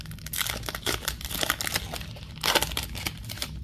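Baseball card pack wrapper being torn open and crinkled by hand: a dense, irregular crackling, louder for a moment about two-thirds of the way through.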